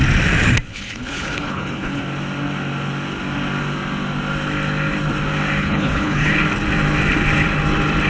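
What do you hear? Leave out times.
Sea-Doo jet ski engine running under way, with rushing water and wind over the craft.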